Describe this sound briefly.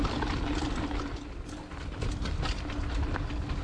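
Mountain bike rattling down a rough, bumpy bike-park trail: a dense clatter of chain, frame and tyres hitting braking bumps over a low rumble, with a steady hum underneath.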